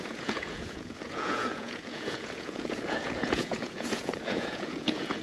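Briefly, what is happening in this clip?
Mountain bike on 2.6-inch tyres climbing a rocky dirt trail: tyres crunching over dirt and stones, with a constant rattle and clatter from the bike. The rider breathes hard.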